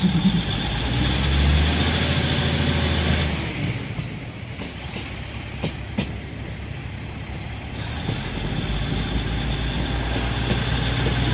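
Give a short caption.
Train running, heard from on board: a steady engine hum with wheels clicking over rail joints.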